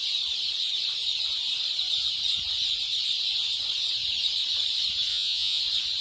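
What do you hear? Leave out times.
Hundreds of young native (village-breed) chicks peeping all at once, a dense, continuous high-pitched chorus.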